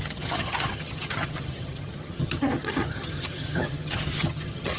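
Paper and sticker sheets being handled on a counter: scattered light rustles and small taps.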